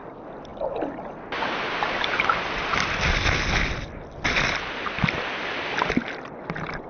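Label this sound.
ocean waves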